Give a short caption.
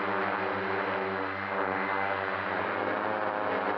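FPV racing drone's motors and propellers buzzing steadily.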